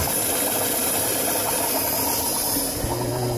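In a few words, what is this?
fuel pump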